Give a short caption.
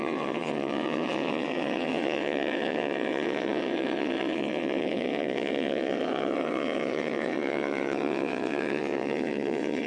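Simulated V8 truck engine sound for an RC Axial SCX10 crawler with a Ford F350 body, running steadily with gentle rises and falls in pitch as the throttle changes.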